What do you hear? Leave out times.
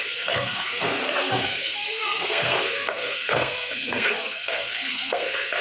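Noodles, minced beef and vegetables sizzling in a hot nonstick pan, with a steady hiss, while a utensil stirs and tosses them, scraping and clicking against the pan many times.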